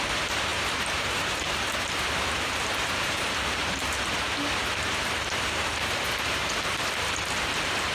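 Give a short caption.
Breaded eggplant sticks deep-frying in a small pan of sunflower oil: a steady sizzle with scattered small crackles and pops.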